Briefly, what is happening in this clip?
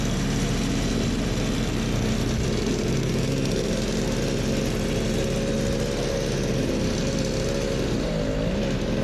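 An engine running steadily, with a steady rushing noise over it.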